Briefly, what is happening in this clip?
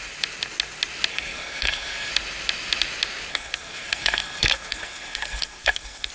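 Skis sliding softly through snow, with scattered sharp clicks and knocks from the skier's gear.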